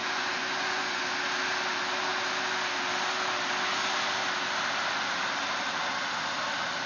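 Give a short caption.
New Holland T8.330 tractor's six-cylinder diesel engine running steadily under heavy load while pulling a multi-furrow reversible plough through the soil.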